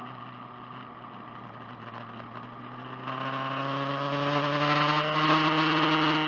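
BMW S1000RR inline-four engine at low revs, nearly off the throttle for about three seconds, then opening up with the pitch rising steadily as the bike accelerates.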